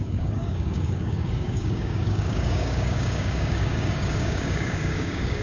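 Steady low rumble of outdoor background noise, with a faint, thin, high steady whine above it.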